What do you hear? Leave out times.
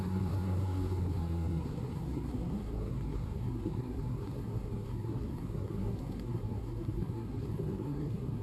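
Cabin drone of a Cessna 172M's four-cylinder Lycoming O-320 engine and propeller, a steady low hum.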